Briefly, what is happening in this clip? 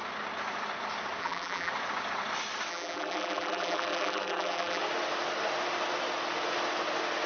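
Heavy diesel engines of a truck and a truck-mounted mobile crane running steadily.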